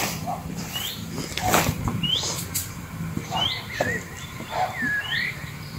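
A bird calling faintly outdoors: a short chirp that sweeps up in pitch, repeated about once a second, with a few soft clicks among the calls.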